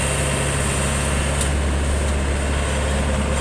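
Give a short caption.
Yanmar AW70V combine harvester's diesel engine running steadily close by, a constant low hum with no change in speed.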